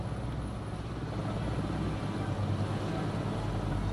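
Helicopter running on a stadium pitch, a steady low engine and rotor hum that holds throughout.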